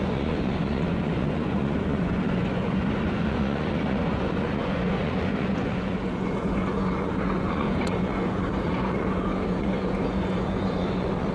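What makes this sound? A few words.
ship engine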